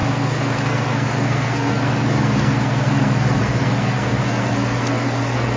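Antique Frigidaire refrigerator compressors running with a steady electric hum, the 1933 unit still pumping down its low side while being charged with refrigerant. A steady hiss of rain lies under it.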